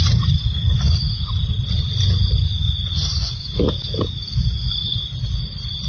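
Outdoor forest ambience: a steady low rumble of wind on the microphone under a steady, high drone of several insects. Two short sounds come about three and a half seconds in.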